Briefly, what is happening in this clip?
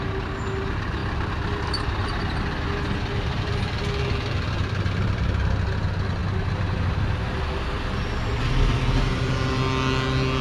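Heavy trucks driving past in a convoy, their diesel engines running steadily.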